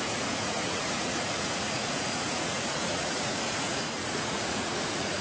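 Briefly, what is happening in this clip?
Small waterfall cascading over rock ledges and between boulders into a pool: a loud, steady rush of falling water.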